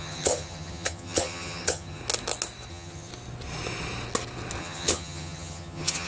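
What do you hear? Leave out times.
Fingernails picking and scratching at tight plastic shrink-wrap on a hard plastic capsule toy ball.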